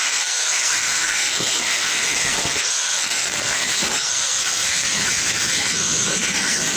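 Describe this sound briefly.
Electric angle grinder with a cutting disc slicing through a steel motorcycle muffler: a high whine that sags in pitch again and again as the disc bites into the metal.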